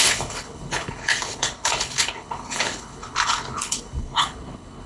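Printed paper photo torn off with the teeth and chewed: a loud ripping rush at the start, then a run of short, irregular crinkly crunches from the chewed paper that stops about four and a half seconds in.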